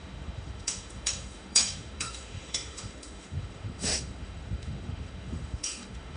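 Metal spoon clinking and scraping on a dinner plate while someone eats: a handful of short, sharp clinks spread over several seconds, with one longer scrape about three and a half seconds in.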